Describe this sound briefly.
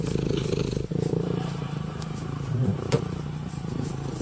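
Domestic cat purring steadily at close range while it is massaged.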